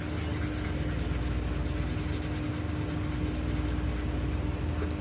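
Black Sharpie permanent marker scribbling on paper, quick back-and-forth strokes colouring in a filled area.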